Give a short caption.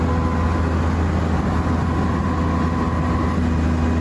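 Diesel engine of the Botchan Ressha locomotive, a diesel built to look like a steam engine, running steadily.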